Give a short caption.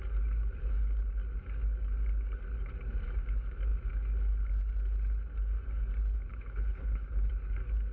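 Steady, loud wind rumble and travel noise on a moving action camera's microphone, heaviest in the deep bass.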